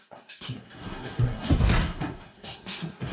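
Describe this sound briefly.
Snowmobile being pushed and dragged by hand across interlocking plastic floor tiles.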